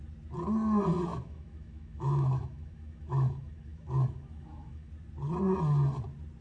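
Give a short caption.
Male African lion roaring: a few long, deep moaning roars.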